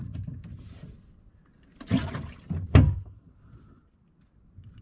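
Knocks and bumps of handling gear aboard a small boat, in a few short bursts; the loudest, a heavy thump, comes about three seconds in.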